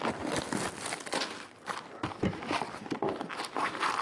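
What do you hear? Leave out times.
A cardboard trading-card hobby box being handled and opened and its wrapped packs pulled out: irregular rustling and crinkling of cardboard and pack wrappers, with many small clicks and scrapes.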